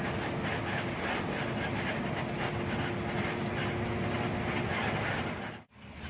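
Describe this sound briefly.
Cabin noise of a Hino RK8 R260 coach driving on a highway: a steady diesel engine drone under tyre and road rumble, with fine rattling and ticking.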